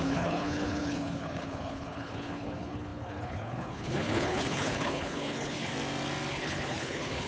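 Drag-racing cars' engines accelerating down a drag strip, the pitch climbing as they pull away. A second climb in engine pitch starts about three and a half seconds in and holds steady until near the end.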